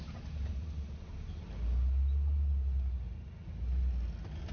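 Maruti Suzuki Gypsy King's four-cylinder petrol engine running, heard from inside the cabin: a deep drone that swells louder about one and a half seconds in and again about three and a half seconds in.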